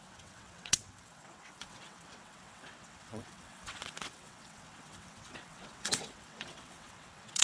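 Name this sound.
snapping sticks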